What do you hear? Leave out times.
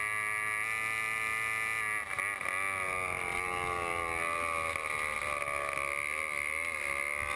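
C-class racing hydroplane's engine running continuously, its pitch repeatedly rising and falling as the throttle is worked.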